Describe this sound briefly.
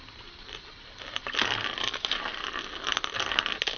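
Small plastic ball rolling and rattling around the enclosed plastic track of a Crazy Circle cat toy as the cat paws it, in several spells with sharp clicks as the ball is struck.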